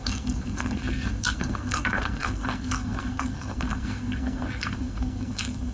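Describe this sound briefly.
A person chewing and biting chicken biryani eaten by hand, with many small clicks and crunches, over a steady low hum.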